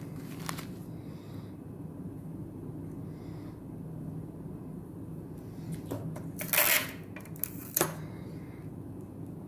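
Small handling noises from working on a phone over a steady low hum: a brief scratchy rustle about six and a half seconds in, then a sharp click just after.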